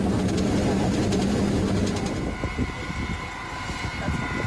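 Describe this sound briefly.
New Holland combine running as heard from inside its cab while it unloads corn into a grain cart, a steady drone.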